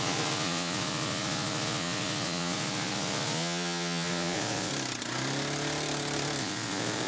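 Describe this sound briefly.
Home-built 10cc single-cylinder four-stroke glow-plug model engine, fitted with an air-rifle silencer, running steadily.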